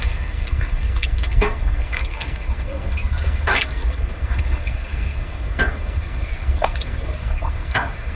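Irregular drips and sharp clicks of water and ice, one or two a second with a louder one about halfway, over a steady low rumble.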